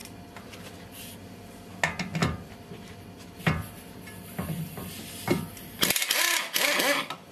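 Metal clinks and knocks of tools working on the BMW E36's front suspension behind the wheel hub, then a loud burst of about a second from an impact wrench undoing a bolt.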